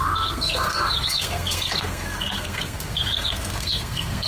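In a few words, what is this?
chick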